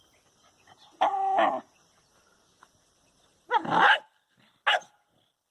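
Dog vocalizing at its own reflection in a mirror: a short whine about a second in, then two barks, the first longer and louder, around four and five seconds in, and the start of another whining cry near the end.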